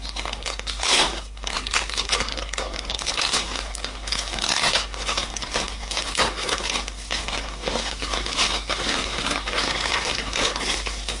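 Yellow plastic shipping mailer being torn open and crinkled by hand: crackly rustling throughout, with louder rips about half a second in and again about four and a half seconds in.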